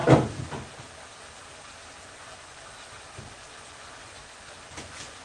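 Fish frying in oil in a pan, with a steady low sizzle. A loud sharp knock comes a little under half a second in, and a few softer clicks follow near the end.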